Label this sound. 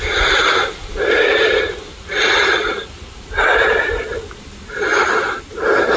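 breathing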